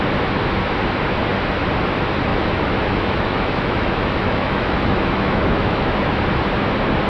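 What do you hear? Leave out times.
Loud, steady rush of airflow over the onboard camera of a radio-controlled P-51 Mustang model in flight, with a faint steady hum underneath.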